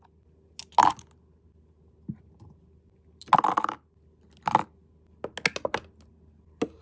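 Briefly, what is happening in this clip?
Cosmetic items and plastic organizers being handled and set down on a vanity desk: a string of separate clicks, knocks and short scrapes at irregular spacing.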